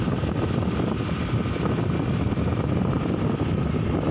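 Riding a motorbike: steady wind rush on the microphone over the engine running.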